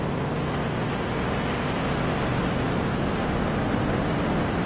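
Steady rush of wind on the microphone together with engine and road noise from a moving two-wheeler.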